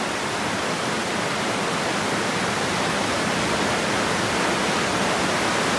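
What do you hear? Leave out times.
Waterfall cascading over boulders: a steady rushing that slowly grows louder.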